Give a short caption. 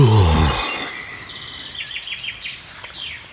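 Birds singing.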